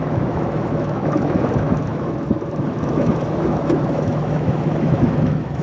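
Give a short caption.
Boat's outboard motor running steadily with the boat under way, its low engine tone mixed with the rush of wind and water.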